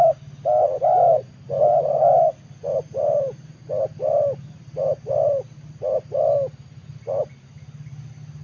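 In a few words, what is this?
dove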